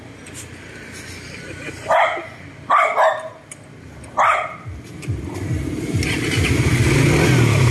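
A dog barks sharply about four times in quick succession, territorial barking between two dogs facing off. About halfway through, a motorcycle engine comes in and grows steadily louder, running to the end.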